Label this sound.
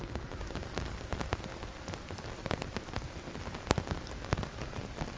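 rain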